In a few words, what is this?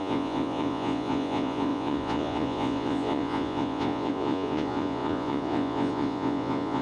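motor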